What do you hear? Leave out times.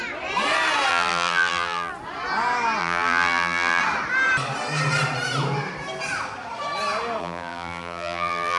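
A crowd of young children shouting and cheering together, many voices overlapping throughout.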